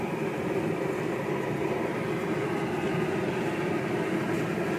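Food deep-frying in a wok of bubbling hot oil over a gas burner: a steady sizzle and hiss.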